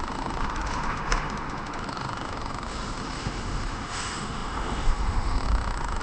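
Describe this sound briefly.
Spinning reel being cranked to bring in a fish, a steady mechanical whirring with a few light clicks, over a low rumble of wind on the microphone.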